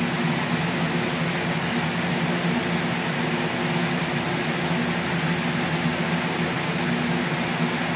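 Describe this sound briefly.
Steady, unchanging machine hum: a low drone with an even hiss over it.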